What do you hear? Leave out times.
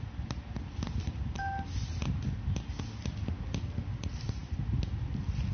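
Hand embroidery needle punching in and out of taut fabric: irregular light ticks and taps over a low steady rumble.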